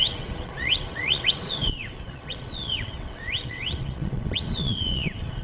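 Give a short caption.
A handler's shepherd whistle commands to a working border collie.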